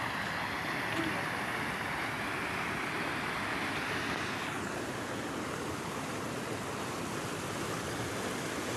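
Steady rushing of a rocky stream, water pouring over stones.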